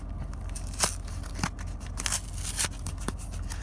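Foil Pokémon booster pack wrapper and cards being handled, crinkling and crackling in a string of sharp rustles, the loudest about a second in and again around two and a half seconds in.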